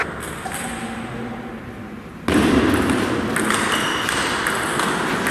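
Table tennis ball striking bats and table during a rally, sharp pings over a hall's background noise, which jumps up abruptly about two seconds in.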